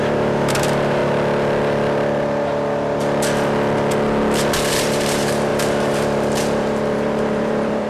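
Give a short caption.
Wood chipper's engine and cutter running steadily at speed, a constant mechanical hum.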